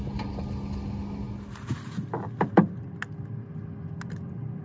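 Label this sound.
car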